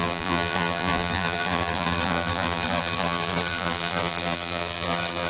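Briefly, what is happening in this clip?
Royal Hudson 4-6-4 steam locomotive No. 2860 sounding its steam whistle.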